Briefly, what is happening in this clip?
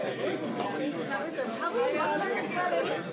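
Several people talking at once in a room, an overlapping background conversation with no single clear voice.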